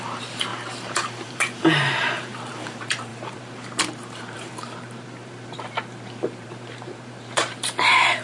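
Close-miked eating mouth sounds: scattered lip smacks and clicks, a short hummed vocal about one and a half seconds in, and near the end a swallow while drinking from a bottle. A steady low hum sits underneath.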